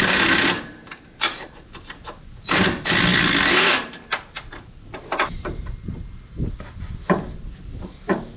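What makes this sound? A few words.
impact driver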